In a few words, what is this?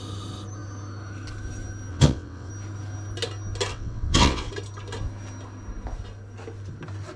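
blowtorch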